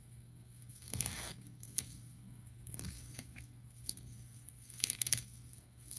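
Tall grass and weeds being yanked out by hand: a series of short ripping and rustling bursts as stems tear, about six separate pulls.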